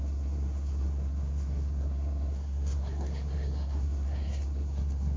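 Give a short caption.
A steady low rumble of vehicle engine and road noise, unchanging throughout, with indistinct voices talking now and then.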